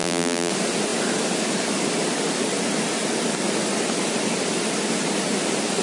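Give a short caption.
Creek water flowing in a steady, even rush.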